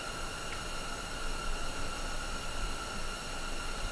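Steady hiss of workshop room tone, with a few faint, steady high-pitched tones running through it.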